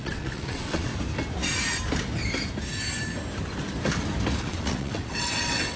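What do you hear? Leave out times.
Mixed freight train of boxcars, tank cars and open-top hoppers rolling past: a steady rumble of steel wheels on rail.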